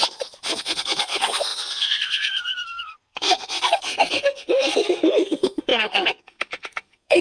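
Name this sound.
laughter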